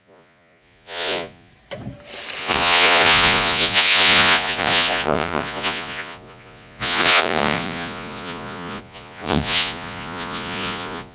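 A car tyre rolling over and crushing objects on asphalt: a string of crunches and cracks in several separate bursts, the loudest about seven seconds in.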